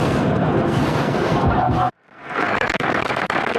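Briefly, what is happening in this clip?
Automatic car wash running around the car, heard from inside the cabin: a steady loud rush of water spray and machinery.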